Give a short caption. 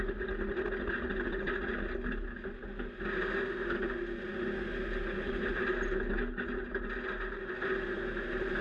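Panzer I tank's engine running, heard from inside the crew compartment.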